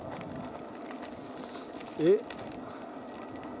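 Steady rolling noise of an electric unicycle ridden along an asphalt lane, with one short spoken word about halfway through.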